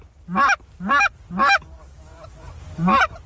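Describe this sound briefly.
Canada geese honking, a series of short rising honks, some in quick runs.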